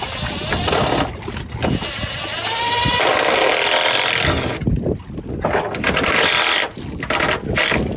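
Red cordless drill running in several bursts, driving screws through a white trim strip into the side of a composite deck. Its motor whines up in pitch near the start, then runs hard for over a second as a screw goes in, followed by a second run and a few short pulses near the end.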